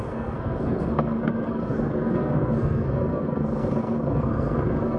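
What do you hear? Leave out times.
Balder wooden roller coaster train heard from on board: a steady, loud mechanical rumble and rattle with a constant hum running under it.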